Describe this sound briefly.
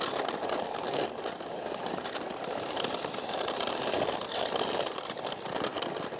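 Battery-powered Plarail toy train running along plastic track: a steady buzz of its small motor and gearbox with irregular clicks and rattles from the wheels on the track.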